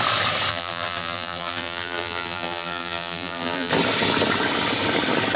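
Cold water running from a brass kitchen faucet into a pot of freshly boiled manicotti, a steady hiss of filling water that rinses the pasta to stop it cooking. A sharp knock comes near the end.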